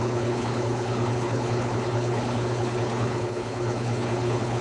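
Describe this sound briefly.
A low steady hum with a single click.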